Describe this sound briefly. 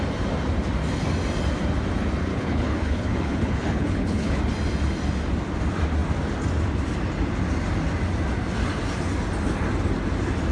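Double-stack intermodal freight cars rolling past on a curve: a steady low rumble of wheels on rail.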